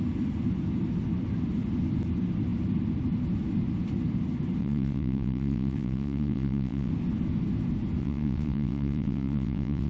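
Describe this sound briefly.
Steady low rumble of a jet airliner's cabin while the aircraft taxis, engines at idle.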